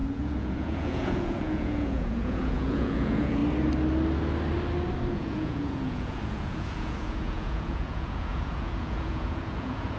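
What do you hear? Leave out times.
A motor vehicle's engine running.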